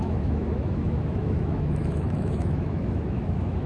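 Wind buffeting the microphone outdoors: a low, uneven rumble.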